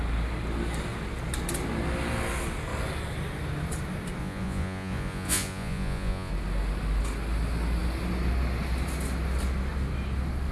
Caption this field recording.
Noon, the streets of the Corner, traffic noise, Hours markets coming to an end, Tidying up, Sony PCM D50+ Soundman OKM II